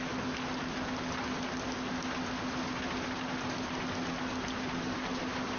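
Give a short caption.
Steady rain recording, an even hiss of falling rain with faint scattered drop ticks. Under it runs a constant low hum tone, the steady binaural tone of a subliminal track.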